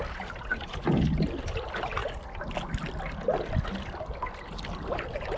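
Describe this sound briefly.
Water splashing and trickling around a canoe from paddling: the paddle dips and drips against a steady wash of water, with a few louder splashes.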